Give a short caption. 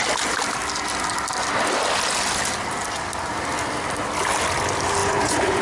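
Seawater washing over a shingle beach, with a few splashing surges that fade into a softer wash of water through wet pebbles.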